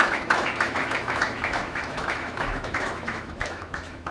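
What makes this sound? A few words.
applause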